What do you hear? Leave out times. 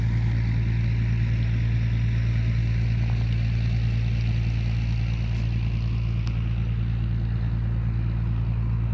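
An engine running at a constant speed: a steady low hum whose pitch never changes.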